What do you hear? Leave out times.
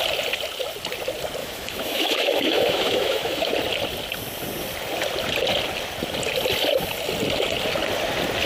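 Small sea waves lapping and splashing against a shoreline rock, faint.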